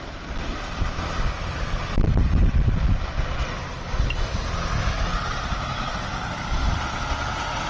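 Land Rover Discovery 4 engine running at low revs as it crawls across a grassy off-road slope, with wind buffeting the microphone, strongest about two seconds in.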